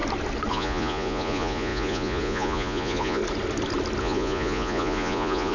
moss garden, Studenice, Slovenija - soft green, water
Poljčane, Slovenia, 2 August 2015